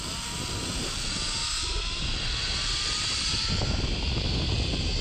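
Zipline trolley's pulleys running along the cable, a whirring whine that climbs slowly in pitch as the rider picks up speed, over heavy wind rumble on the microphone; the whole sound grows louder.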